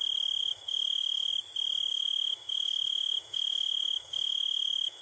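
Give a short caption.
Insects chirping and buzzing.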